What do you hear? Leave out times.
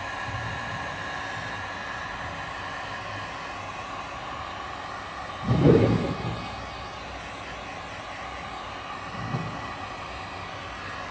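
Handheld electric heat gun blowing steadily while it shrinks heat-shrink tubing over a soldered wire joint.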